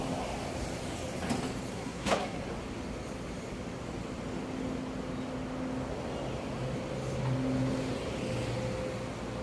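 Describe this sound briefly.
Sumitomo S265 hydraulic excavator's diesel engine running under load as its bucket digs into soil.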